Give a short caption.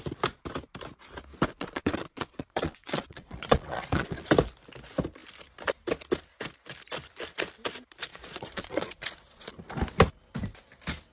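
Close-up restocking sounds: plastic-wrapped packs of wipes crinkling and knocking softly as they are handled and stacked in a plastic drawer, with a run of small clicks and taps.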